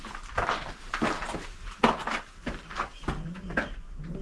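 Footsteps on a gravel and stone floor, then a pigeon cooing from about three seconds in, its low calls repeating.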